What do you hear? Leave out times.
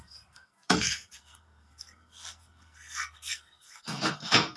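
Hammer nailing a wooden table frame: a couple of strikes.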